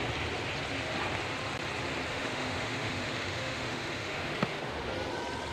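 Halved saba bananas sizzling in hot oil in a pan: a steady frying hiss, with one sharp pop about four and a half seconds in.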